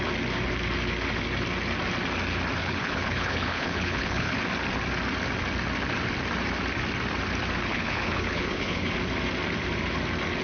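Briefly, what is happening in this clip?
Chicken wings deep-frying in hot oil in a mesh fry basket: a steady sizzle.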